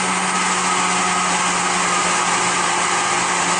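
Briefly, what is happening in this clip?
Electric blender with a small grinding jar running at full speed, blending a chilli paste.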